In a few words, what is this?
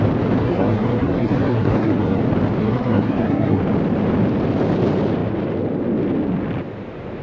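wind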